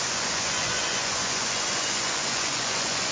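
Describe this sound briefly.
Heavy rain pouring down in a steady, unbroken hiss.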